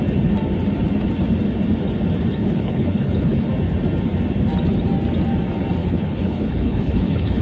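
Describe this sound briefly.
Steady low rumble of an airliner rolling along the runway, heard from inside the passenger cabin: jet engine noise mixed with wheel and tyre rumble.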